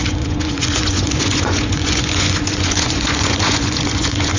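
Crinkling and rustling of the wrapping of a small package as a child's hands work it open, a continuous run of small crackles.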